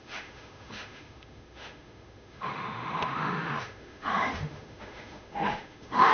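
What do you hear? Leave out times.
Italian Greyhounds play-growling as they wrestle.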